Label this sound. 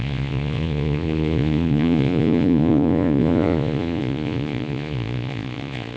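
scooter engine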